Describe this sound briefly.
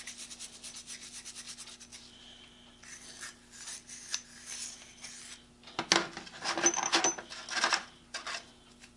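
Cotton swab scrubbing small parts in a plastic tray, a scratchy rubbing broken by occasional knocks and clicks as the parts and tray are handled.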